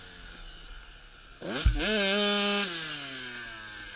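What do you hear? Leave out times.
Suzuki RM125's two-stroke single-cylinder engine revving up and down in sharp throttle bursts as the dirt bike is ridden, with a few sharp knocks.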